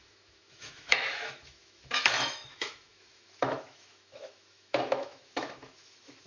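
A kitchen knife and utensils knock and clatter on a plastic cutting board while a lemon is cut up and handled: about seven sharp knocks at irregular gaps.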